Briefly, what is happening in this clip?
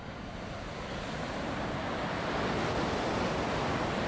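Small waves breaking and washing up a sandy beach.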